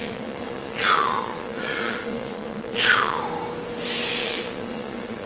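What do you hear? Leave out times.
A man's hard, effortful breaths during band-assisted bar dips.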